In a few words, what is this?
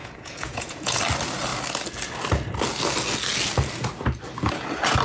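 plastic wrap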